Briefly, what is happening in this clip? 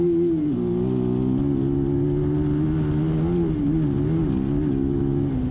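Class 10 race buggy's engine heard from on board, running hard under racing throttle, its pitch climbing and dipping repeatedly as the driver works the throttle along the track.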